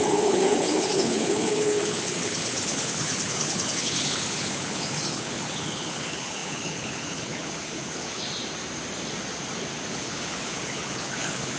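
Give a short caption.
Rainforest ambience: insects chirring steadily.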